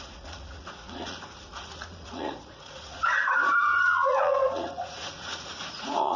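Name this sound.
puppy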